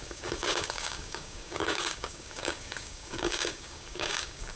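Crunchy roasted jumbo corn kernels being chewed close to the microphone: a few sharp, irregular crunches as the hard, tough kernels break.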